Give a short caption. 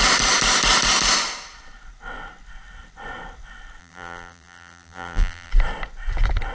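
Heavy, rhythmic breathing of an overheated airsoft player.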